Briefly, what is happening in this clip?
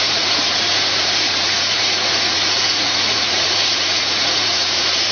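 Bottle hopper unscrambler running: a steady hissing mechanical noise over a low hum as it feeds small plastic bottles through its orienting chute onto the conveyor.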